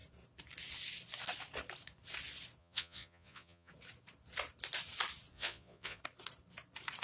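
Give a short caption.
A sheet of paper being folded and creased by hand into a paper airplane: irregular crisp rustles and crinkles as folds are pressed and smoothed.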